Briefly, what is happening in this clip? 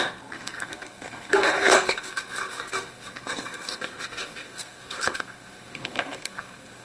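Small cardboard box and packaging of a die-cast toy car being handled and opened: scattered clicks, scratches and short tearing rustles.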